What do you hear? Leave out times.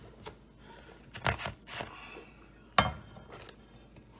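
An enamelled cast-iron Dutch oven and a metal wire cooling rack being handled: scattered clinks and knocks of metal against metal and the countertop.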